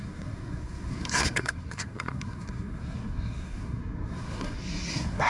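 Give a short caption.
A hard plastic blister pack of soft lures crinkling and clicking as it is handled.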